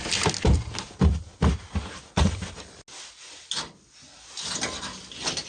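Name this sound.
wood stove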